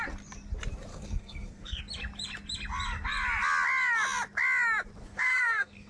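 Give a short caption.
A flock of house crows cawing: harsh, rasping calls in quick runs of two to four, several birds overlapping, with short gaps between runs.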